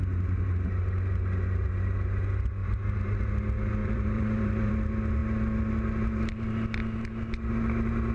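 Sport motorcycle engine running at low revs as the bike rolls slowly, heard from a camera mounted on the top yoke; the engine note rises slightly about two and a half seconds in. A few light clicks come about two-thirds of the way through.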